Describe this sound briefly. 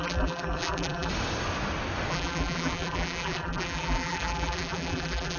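Riding a Sur Ron electric dirt bike in city traffic: steady wind and road rumble with a faint whine that slowly rises and falls.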